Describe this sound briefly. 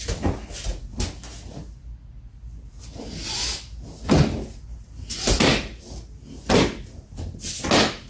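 Martial artist performing a kenpo kata barefoot on mats: fast strikes, hand slaps, gi snaps and steps make a string of short, sharp slaps and snaps.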